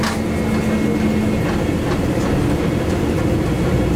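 Bus interior while driving: a steady low rumble of engine and road noise with a faint constant high whine and a few light rattles. A lower hum drops out about one and a half seconds in.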